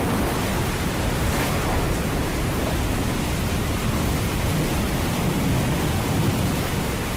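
Heavy rain and tyres on a waterlogged road, heard from inside a moving car: a loud, steady hiss of rain and spray.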